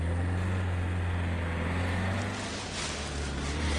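Hong Kong green minibus (Toyota Coaster) driving past: a steady low engine hum, with a rush of tyre and air noise swelling about three seconds in as it goes by.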